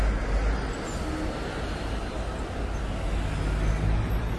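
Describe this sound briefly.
Steady city street traffic noise: a dense rumble of vehicle engines.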